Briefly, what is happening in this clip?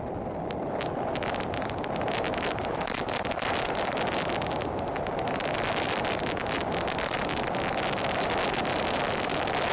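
Steady rush of wind on the microphone of a Honda Deauville NT650V motorcycle riding at speed, with the bike's V-twin engine running underneath.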